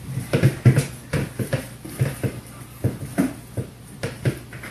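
A wooden spoon knocking and clattering against toy cookware as a child plays at cooking, a run of irregular light knocks that tails off near the end.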